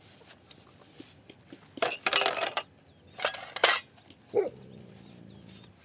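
A cooking pot scrubbed with a soapy cloth in two brief, loud bursts, then a short falling animal cry about four and a half seconds in.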